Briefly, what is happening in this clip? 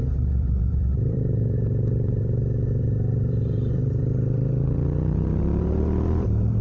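Yamaha MT-07's 689 cc parallel-twin engine under way, recorded without wind noise. It pulls steadily.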